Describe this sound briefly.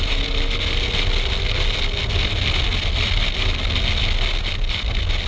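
Car at speed on a race track, heard through heavy wind buffeting on a microphone mounted outside the car. The engine note sits faintly underneath, rising and falling as the car accelerates and shifts.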